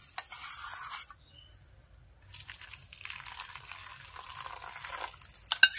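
A metal spoon stirs and scrapes in a steel bowl of milky liquid, then the liquid is poured in a steady stream onto crushed biscuit crumbs in a steel bowl for about three seconds. Near the end come a few sharp clinks of steel and a brief voice.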